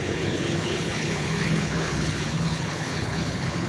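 A steady engine hum that holds one pitch throughout.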